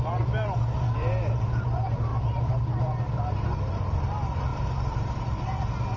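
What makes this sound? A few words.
combine engine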